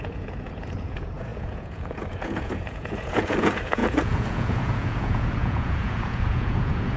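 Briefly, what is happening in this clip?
Onewheel rolling along a park path, heard as a steady low rumble of tyre and wind on the microphone.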